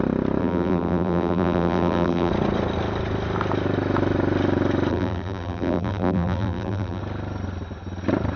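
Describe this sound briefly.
Small motorcycle engine running steadily while riding on a gravel road.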